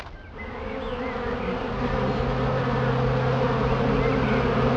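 Swarm of bees buzzing, starting about half a second in and growing steadily louder.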